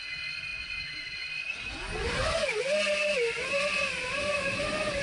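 Electric motors and propellers of a remote-controlled aircraft whining. It is faint at first, then grows louder about one and a half seconds in, its pitch wavering up and down.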